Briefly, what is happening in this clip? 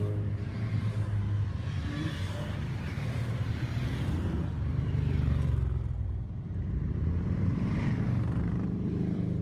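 Motorcycles riding past close by, one after another. Their engines swell and fade as each one passes, with the pitch rising and falling as riders accelerate away.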